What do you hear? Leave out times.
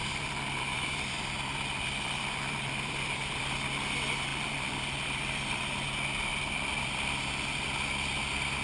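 Helicopter idling on its pad with the rotor turning: a steady high whine over the engine and rotor noise.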